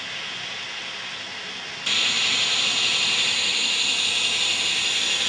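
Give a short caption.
N scale model train running on the track: a steady hissing whir of motor and wheels on rail.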